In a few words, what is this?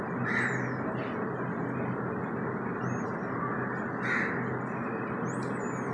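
crow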